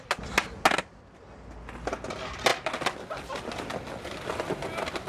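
Skateboard clacks: three sharp snaps of the board's tail and deck on pavement in the first second, two more nearly three seconds in, then the wheels rolling over paving with small knocks.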